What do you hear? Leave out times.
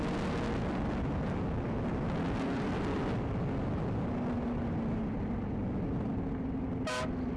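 Motorcycle engine running on the road, its pitch slowly rising and falling with the throttle over a heavy wind rumble on the microphone.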